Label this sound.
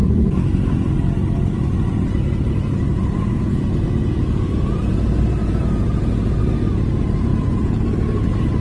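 motorcycle engine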